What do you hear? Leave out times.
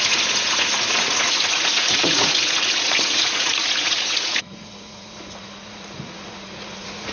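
Battered chicken leg pieces deep-frying in a pot of hot oil: a dense, steady sizzle and bubbling.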